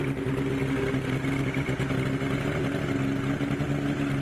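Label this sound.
motorcycle engine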